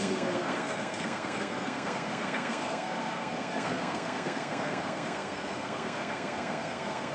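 Steady train noise: an even rumble and hiss with a faint thin whine above it, and no single event standing out.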